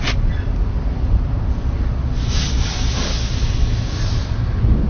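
Wind buffeting the microphone as a steady low rumble, with a sharp click just under half a second in and a rushing hiss that swells up and fades away again about halfway through.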